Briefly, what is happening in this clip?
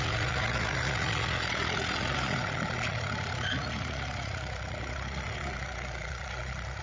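Preet 955 tractor's diesel engine working under load as it tows a trailer over mounds of loose earth.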